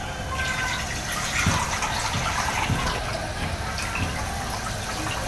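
Rice vermicelli and shredded carrot cooking in a wok, faintly sizzling with scattered small crackles and pops.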